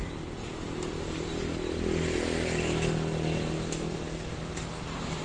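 A motor vehicle passing close by on the street, its engine swelling to a peak about two and a half seconds in and then fading, over steady traffic noise.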